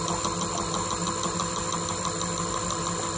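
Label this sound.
washing machine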